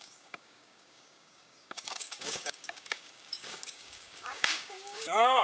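A climber moving on a rock slab: scattered sharp clicks and scuffs of shoes and hands on the stone and gear on the harness clinking, with a quiet pause in the middle. Near the end a person's voice calls out briefly.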